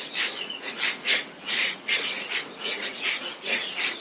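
Kapalabhati breathing: rapid, forceful puffs of breath pushed out through the nose by sharp contractions of the belly, about four a second and slightly uneven.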